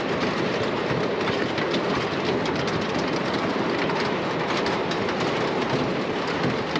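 Hugo Haase/Erich Heidrich 1932 wooden scenic railway coaster train rolling along its track: a loud, steady rumble of wheels on the rails with scattered sharp clicks.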